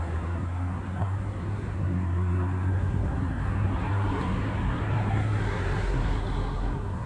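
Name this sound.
road traffic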